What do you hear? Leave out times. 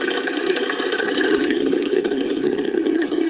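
Echo CS-440 EVL two-stroke chainsaw engine running, its pitch falling and rising as it is throttled up and down.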